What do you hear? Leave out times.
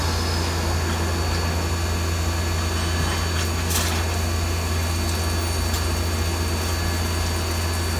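Mazak SQT 200MSY CNC lathe cutting a spinning part under flood coolant: a steady hiss of coolant spraying and splashing over the workpiece over a constant low machine hum.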